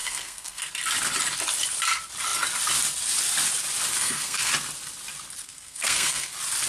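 Small hard plastic toy accessories (Action Man guns and equipment) clicking and clattering against each other as they are rummaged through by hand, with a continuous rustle and a couple of sharper knocks about two seconds in and near the end.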